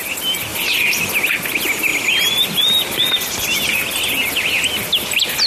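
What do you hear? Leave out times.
Many small birds chirping and twittering together, a dense chorus of short calls sliding up and down, with a faint, fast, high pulsing of insects behind.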